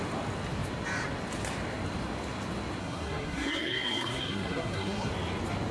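Busy street ambience: a steady low rumble of traffic with distant voices, and a crow cawing briefly about three and a half seconds in.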